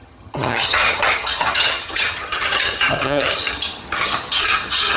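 Steel hand tools clanking and clinking in quick succession as a long breaker-bar extension and crowfoot wrench are worked and handled, starting about half a second in.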